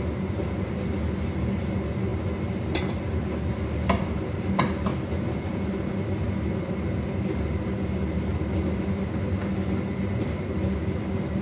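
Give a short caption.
Steady hum of a kitchen range-hood extractor fan over a lit gas hob, with a scattering of short clinks from a spatula against a frying pan.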